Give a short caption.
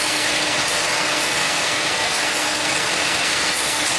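Industrial continuous nut-frying line running: a loud, steady mechanical noise with a constant hum.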